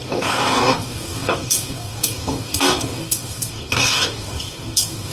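Flat steel spatula scraping and pressing stiff semolina-and-milk dough around a non-stick pan, stirring the mawa into one mass. The scraping comes in strokes, broken by several sharp clacks of the spatula against the pan, the loudest about two and a half seconds in.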